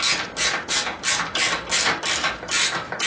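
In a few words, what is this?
ratchet wrench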